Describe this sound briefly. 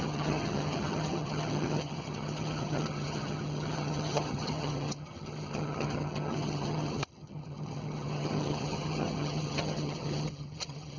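Heavy storm rain and hail pelting a car's roof and windshield, heard from inside the cabin, over the car's road noise.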